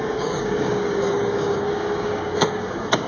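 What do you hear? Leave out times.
Jeep running slowly down a dirt trail, heard from inside the open cab.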